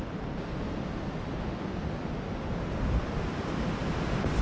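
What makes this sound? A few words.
waterfall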